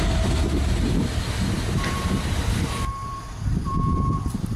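Freight train of covered hopper wagons rumbling past. About three seconds in, the rumble cuts off suddenly, leaving a lower rumble and a single-pitched reversing alarm that beeps about once a second; the alarm starts a second before the cut.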